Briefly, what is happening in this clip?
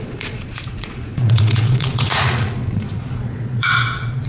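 Knocks and clicks of a metal dagger being handled on a workbench.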